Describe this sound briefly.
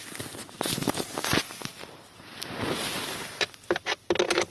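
Work on the blower motor housing under the dashboard: irregular runs of sharp clicks, knocks and rattles of plastic and metal as screws and clips are worked by hand.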